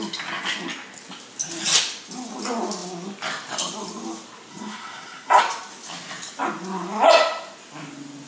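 Dogs play-wrestling: steady low growling, broken by two sharp barks in the second half, the second one the loudest.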